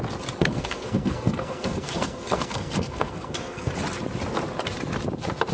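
Wind buffeting the microphone over a steady rush of water, with irregular knocks and clatters throughout.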